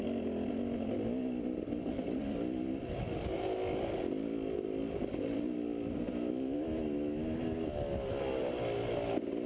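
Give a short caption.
Dirt bike engine being ridden, its pitch rising and falling continually as the throttle is opened and rolled off, heard close up from a helmet-mounted microphone over a steady low rumble.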